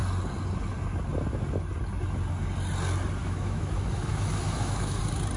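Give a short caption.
Steady low engine hum and road noise of a moving road vehicle.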